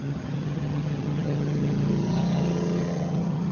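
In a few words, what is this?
motorcycle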